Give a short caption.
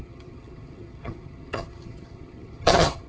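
Trading cards being handled on a table.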